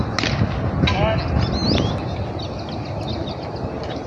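A pitched baseball smacks into the catcher's mitt with a single sharp pop about half a second in, followed by a weaker click about two seconds in. Short swooping bird chirps sound in the background.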